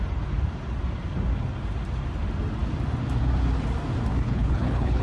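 Street traffic noise from buses and taxis running close by: a steady low hum of engines and road noise that grows a little louder about halfway through.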